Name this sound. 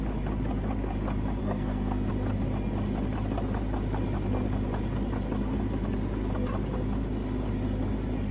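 diesel engine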